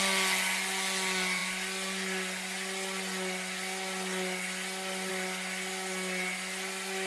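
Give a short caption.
Electric disc sander running steadily, its motor giving a constant whine while wood is ground against the spinning disc with a continuous rasp.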